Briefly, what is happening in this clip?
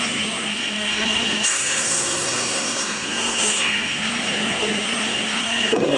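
A few short strokes of wood rubbing or scraping.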